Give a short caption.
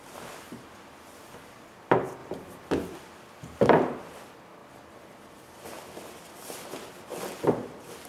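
About six dull knocks and thuds on a wooden tabletop, with rubbing and rustling in between, as latex sheeting with a pipe inside is lifted, shifted and set down.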